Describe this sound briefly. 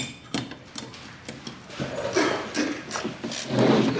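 Irregular metal clicks and clinks of a screwdriver and open-end wrench tightening a small bolt and nut on a steel brake pedal bracket.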